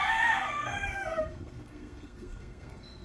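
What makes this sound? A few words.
rooster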